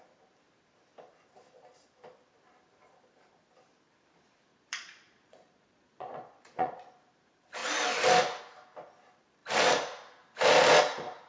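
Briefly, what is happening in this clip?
Cordless drill with a hex bit driving bolts into a metal bed-frame rail in short bursts.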